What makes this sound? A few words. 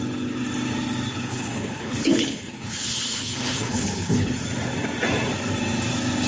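production machinery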